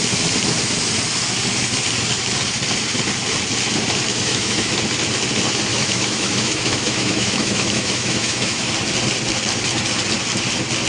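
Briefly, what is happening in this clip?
N scale model train running on its track: the locomotives' motors whirring and the many flatcars' wheels rolling on the rails.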